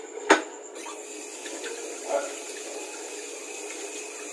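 Two sharp clicks, then a water tap running steadily, turned on suddenly and cut off near the end.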